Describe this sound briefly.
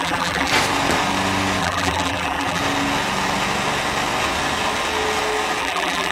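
Steady workshop background noise throughout.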